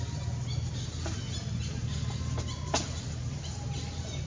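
Outdoor ambience: short high chirps repeat every half second or so over a steady low hum. A few sharp clicks come through, the loudest about three seconds in.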